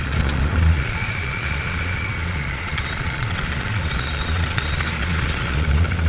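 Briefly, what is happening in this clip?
Steady wind rushing over a helmet-mounted camera's microphone during parachute canopy flight, a low rumble with a faint high whistle in it.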